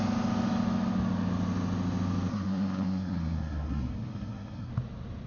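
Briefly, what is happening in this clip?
The Detroit Diesel 8V71, a two-stroke V8 with a vertical exhaust, in a 1978 American LaFrance tiller ladder truck, running as the truck drives past.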